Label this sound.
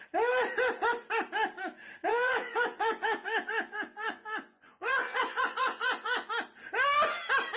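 laughter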